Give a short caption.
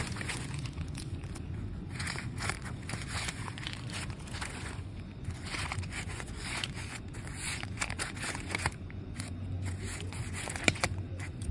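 Plastic courier mailer bag crinkling and rustling as it is handled and cut open with scissors, with scattered short snips and clicks.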